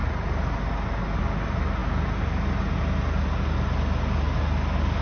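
Scania R450's 13-litre six-cylinder diesel engine idling steadily, a low drone heard from inside the cab.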